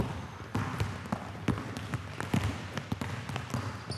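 Several basketballs being dribbled on a hardwood gym floor: irregular, overlapping bounces, a few a second.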